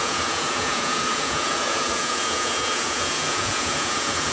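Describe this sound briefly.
Handheld hair dryer running steadily, blowing air through long hair: an even rush of air with a steady high whine.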